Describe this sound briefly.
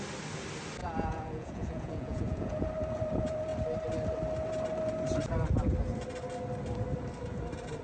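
Riding in a moving vehicle.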